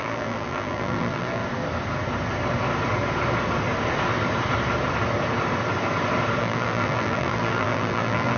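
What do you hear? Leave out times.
Metal lathe running under power feed on a thread-cutting pass.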